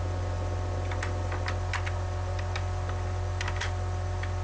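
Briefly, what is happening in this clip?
Computer keyboard keystrokes, scattered and irregular, as text is typed.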